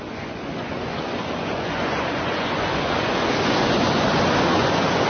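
Ocean surf washing onto a sandy beach, a steady rush of breaking waves that grows gradually louder over the first few seconds.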